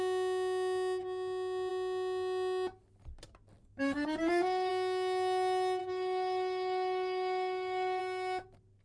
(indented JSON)
{
  "title": "largo cesare reduzzi 5 - Mirko Ceccaroli accordion repair workshop",
  "date": "2018-03-27 16:25:00",
  "description": "tuning an accordion in my laboratory",
  "latitude": "41.85",
  "longitude": "12.41",
  "altitude": "53",
  "timezone": "Europe/Rome"
}